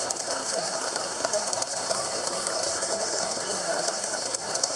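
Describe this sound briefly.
Milling machine running under power table feed, its half-inch four-flute high-speed steel end mill cutting a slot in mild steel at about 12 5/8 inches per minute. A steady mechanical running sound with faint ticks throughout.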